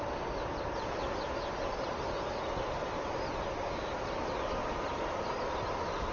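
Embraer ERJ-145 regional jet's two Rolls-Royce AE3007 turbofans at takeoff power, heard from afar as it climbs away: a steady jet roar with a held hum in it. A small bird chirps in quick runs over it.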